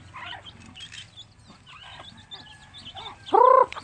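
Chickens calling softly in short scattered notes, then one loud, brief call that rises and falls in pitch about three and a half seconds in.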